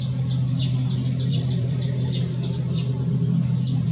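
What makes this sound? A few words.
chirping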